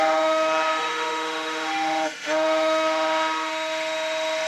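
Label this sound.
stick blender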